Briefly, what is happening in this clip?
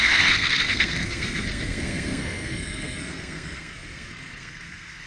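Kawasaki Ninja parallel-twin engine running hard on track, heard from a camera mounted on the bike, with heavy wind rush over the microphone.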